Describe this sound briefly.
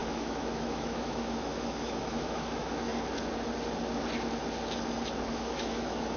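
Steady background hum with a faint, even tone, like a fan or appliance running in a small room, with a few faint, short clicks scattered through it.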